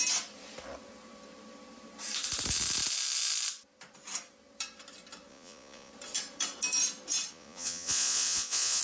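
MIG welder striking tack welds on steel flat bar: a burst of arc noise about two seconds in lasting over a second, and another near the end, with scattered clicks and knocks of handling between.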